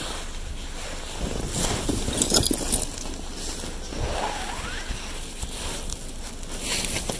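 Snow-covered cardboard being shifted by a gloved hand in a dumpster: soft rustling and crunching, with two brief scraping bursts, about two and a half seconds in and near the end, over a low rumble.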